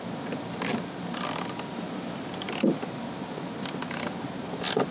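Ratchet wrench clicking faintly in short runs while driving the 10 mm bolts that hold a vacuum motor, with light knocks of tool and parts; one louder knock about three seconds in.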